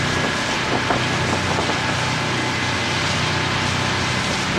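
High-speed catamaran ferry running at speed: a steady low engine drone under the rushing hiss of its spray and wind, with a faint steady whine above and a few brief clicks.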